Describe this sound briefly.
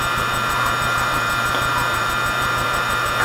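Steady electrical mains hum in the recording: a constant low drone with a layer of high, thin whine, unchanging throughout.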